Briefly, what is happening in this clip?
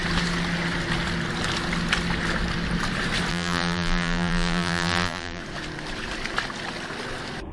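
Wind and choppy lake water lapping at a rocky shore, with a steady low hum underneath.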